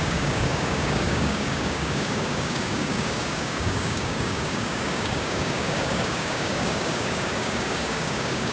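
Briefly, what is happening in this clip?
Steady rain with rolls of thunder.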